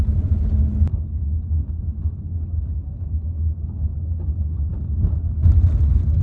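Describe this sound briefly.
Loud engine and road rumble of a moving vehicle heard from aboard, with a steady low drone.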